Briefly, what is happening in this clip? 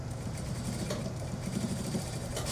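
Industrial lockstitch sewing machine stitching in two short runs, with a fast, even needle rhythm over a steady low hum.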